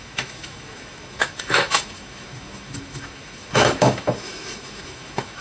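Small clicks and knocks of fly-tying tools being handled, with a cluster of louder sharp clacks about four seconds in as the metal rotary vise head is turned over.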